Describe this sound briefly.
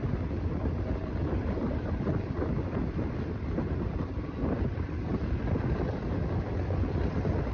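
Passenger train running at speed, heard from an open carriage window: a steady rush of wind buffeting the microphone over the train's running noise, with a continual rattle of small clicks from the wheels and coaches.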